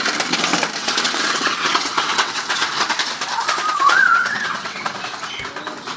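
Hard plastic wheels of a child's kick scooter rolling and rattling over rough concrete, a dense clattering that fades as it moves away. A short warbling chirp comes about three and a half seconds in.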